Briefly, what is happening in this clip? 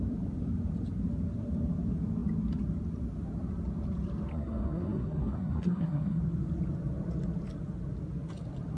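Steady low outdoor rumble that swells and eases slowly, with a few faint ticks.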